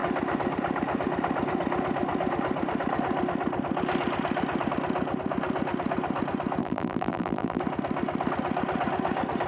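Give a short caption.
Dongfeng S195N single-cylinder diesel engine running steadily at working speed, a rapid even chugging, while it drives a generator that is putting out voltage.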